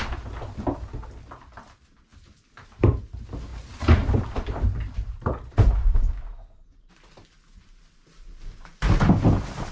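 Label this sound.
rake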